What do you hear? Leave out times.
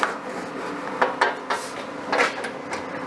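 Irregular metal knocks and scrapes as a steel clamping jig is moved along and tapped onto the round-bar edge of a sheet-steel bonnet, over a steady low hum.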